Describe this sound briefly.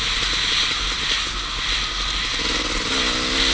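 Suzuki RM 250 two-stroke dirt bike ridden hard, its engine revving up again and again as it pulls through the gears, the pitch climbing and dropping back at each shift. Heavy wind rumble on the helmet camera's microphone runs under it.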